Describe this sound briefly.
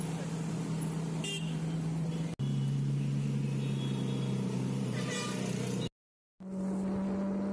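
Lamborghini supercar engines running in road traffic. The first part is a steady engine drone.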